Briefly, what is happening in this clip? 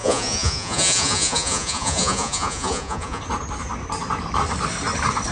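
Labrador retrievers panting hard and fast.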